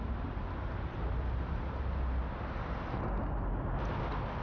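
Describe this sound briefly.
Outdoor city street ambience: a steady wash of traffic noise with a strong low rumble.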